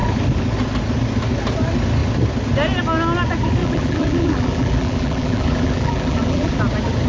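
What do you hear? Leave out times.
Motor scooter engine running steadily at low speed on a dirt road.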